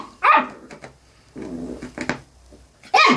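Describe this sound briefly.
Wire-haired fox terrier barking.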